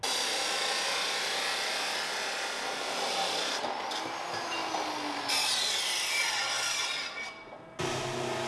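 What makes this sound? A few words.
chop saw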